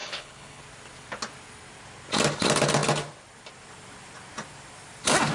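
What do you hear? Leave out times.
Impact wrench hammering a 9/16 nut loose on the mower deck's spindle bearing housing.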